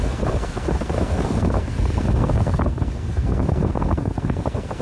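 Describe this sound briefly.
Wind gusting hard across the microphone over a choppy bay.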